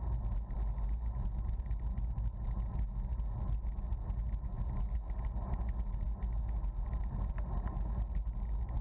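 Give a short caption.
Wind buffeting the microphone of a camera on a moving bicycle: a steady, loud rumble with no breaks.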